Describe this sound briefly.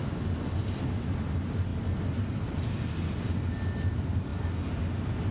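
Double-stack intermodal well cars rolling past at speed: a steady deep rumble of steel wheels on rail with the clickety-clack of wheels over rail joints.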